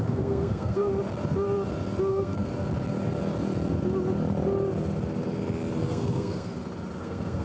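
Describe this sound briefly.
Two-stroke Kawasaki Ninja RR motorcycle engine running steadily at road speed, heard from the rider's seat with wind noise.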